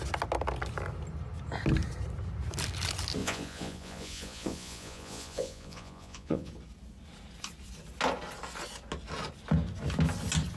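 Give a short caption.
Handling noises of unpacking and fitting a new plastic washdown pump: packaging crinkling and tearing, with scattered knocks and scrapes of the pump and its fittings.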